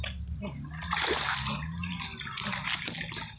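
A hooked peacock bass thrashing in shallow water at the bank as it is landed, splashing in irregular bursts, the biggest about a second in.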